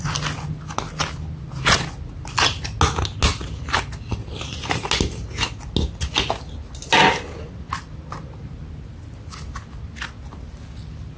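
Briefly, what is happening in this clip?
Glossy slime being squeezed and kneaded by hand, giving a run of sharp crackling clicks and pops.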